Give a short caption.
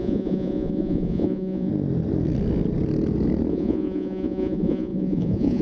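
Several motocross bikes' engines revving on the track, overlapping, their pitch rising and falling constantly as the riders open and close the throttle and shift.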